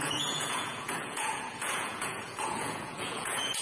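Table tennis rally: the ball clicking sharply off the bats and the table in quick alternation, about three hits a second.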